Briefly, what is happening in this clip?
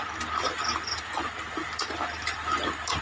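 People eating rice and curry with their hands: faint, irregular small clicks and smacks of chewing and fingers working the rice.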